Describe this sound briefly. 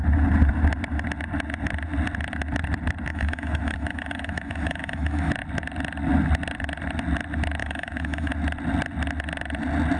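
Loud, continuous rattling buzz from a loose small part inside a fork-mounted action camera, shaken by the bicycle's ride over rough snow, with wind on the microphone.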